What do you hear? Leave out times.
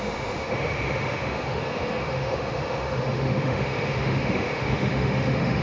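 GE PTAC (packaged terminal air conditioner) running, heard at its outdoor grille: a steady mechanical whir with a low hum.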